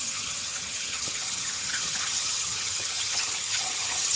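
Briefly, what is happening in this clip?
Kitchen tap running steadily into a stainless steel bowl and steel sink as squid pieces are rinsed by hand.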